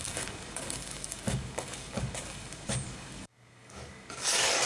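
Potato flatbread sizzling faintly in a nonstick frying pan, with a few light ticks. The sound cuts off abruptly about three and a half seconds in, and a louder burst of hiss follows near the end.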